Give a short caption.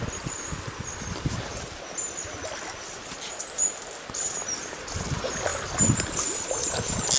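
Riverside ambience with repeated high chirping throughout, over low, uneven rumbling.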